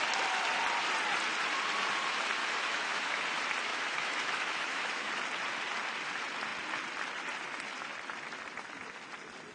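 Large arena crowd applauding, a dense even clapping that dies down over the last few seconds.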